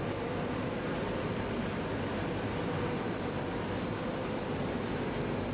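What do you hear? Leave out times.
Plastic extrusion production line running steadily: an even machine hiss with a constant high-pitched whine and a fainter lower hum.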